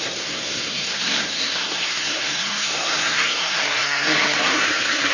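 Two racing ATV engines revving hard as they launch off the drag-strip start, the engine pitch wavering up and down as they pull away.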